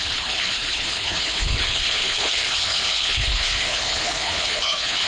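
Marinated prawns and onion-tomato masala sizzling steadily as they are stir-fried over a high flame in a nonstick kadai, turned with a silicone spatula. Three dull low knocks come through, about a second and a half to two seconds apart.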